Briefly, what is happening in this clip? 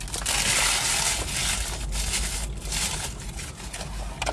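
Paper food wrappers crinkling and rustling as food is unwrapped and handled, with irregular scraping and crackling noises over a low steady hum of the car cabin.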